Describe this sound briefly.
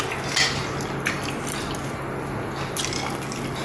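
Spoon and fork clinking and scraping against a plastic plate of noodles while eating, in scattered sharp clinks.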